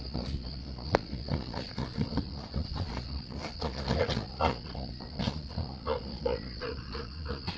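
Labrador retriever digging in stony earth: faint, irregular scratching of paws in dirt with small clicks of gravel and pebbles.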